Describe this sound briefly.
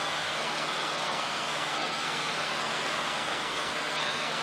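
Aircraft engine drone and rushing air heard inside the cabin, a steady even drone with a constant low hum.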